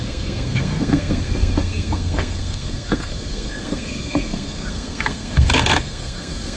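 Outdoor yard ambience with a bird calling in short repeated chirps, a few light taps, and a low rumble. About five and a half seconds in, a brief loud scrape from a stain brush scrubbing along the deck boards.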